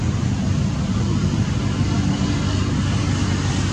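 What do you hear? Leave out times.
An engine running steadily as a low hum, under an even hiss.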